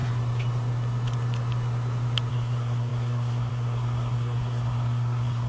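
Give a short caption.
A steady low hum that never changes in pitch or level, with a couple of faint clicks.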